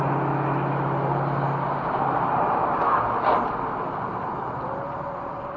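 Road and engine noise of a car cruising at freeway speed, heard from inside through a dashcam. A low steady hum fades out about two seconds in, and there is a brief louder swell about three and a half seconds in.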